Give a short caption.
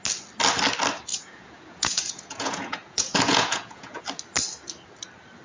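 Metal peso coins clinking against each other as they are picked up and stacked in the hand while being counted.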